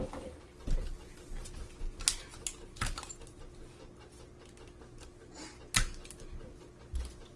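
Scattered light taps and clicks of hands handling paper, tape and a plastic cup on a tabletop, over a faint steady hum.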